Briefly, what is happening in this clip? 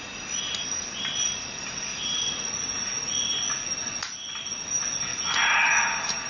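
Leatherman Wave+ multi-tool scissors cutting paracord.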